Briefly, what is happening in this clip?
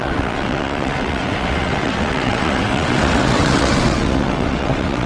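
Steady outdoor rumble of road traffic.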